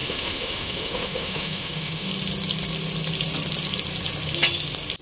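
Chopped onions frying in hot oil in a large aluminium pot, a steady sizzle as they cook to golden brown. It cuts off abruptly near the end.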